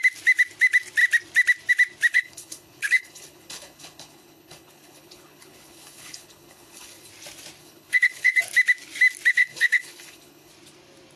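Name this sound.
whistle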